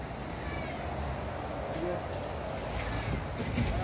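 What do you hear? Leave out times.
Steady low rumble of a nearby vehicle engine running, with a cat meowing a few times.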